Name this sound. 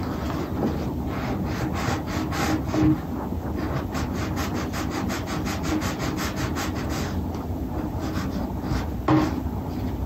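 scraping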